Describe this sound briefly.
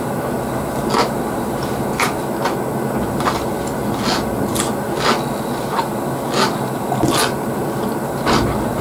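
Close-miked chewing of pickled vegetables: many sharp, irregular crunches and mouth clicks over a steady background noise.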